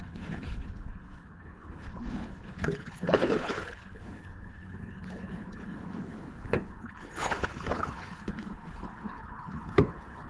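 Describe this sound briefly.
A hooked chain pickerel splashing and thrashing at the surface beside a kayak.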